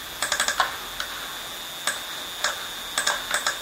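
Scattered light clicks of a computer mouse and keyboard: a quick run of clicks about half a second in, single clicks every half second or so, and another short run near the end, over a faint steady hiss and a thin high whine.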